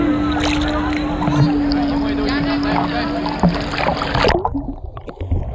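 Sea water sloshing and splashing around a snorkeler and a GoPro held at the surface, under a steady low hum that stops about three seconds in. About four seconds in, a splash as the camera plunges under the water, and the sound turns muffled.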